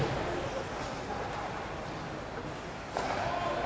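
Ice hockey play on a rink: skates scraping the ice, with sticks and puck knocking faintly. A distant voice calls out about two and a half seconds in.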